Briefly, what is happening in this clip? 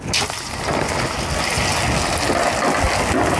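Plastic bag of raw krupuk crackers crinkling as a handful is taken out.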